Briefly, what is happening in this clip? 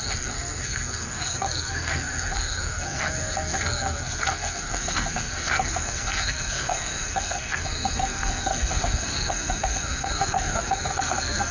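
Insects trilling.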